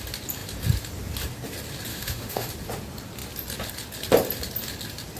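A pair of nunchaku being swung and spun, giving scattered light clacks and swishes, with a louder clack about four seconds in and a dull thump about half a second in.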